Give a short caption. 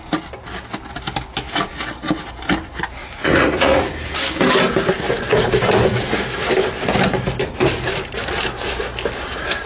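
Cardboard template being handled and pushed into a sheet-metal cab floor opening, scraping and rubbing against the metal with irregular rustles and small knocks.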